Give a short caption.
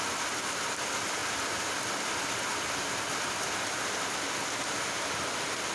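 Rain falling steadily onto the surface of a wide river: an even, unbroken hiss.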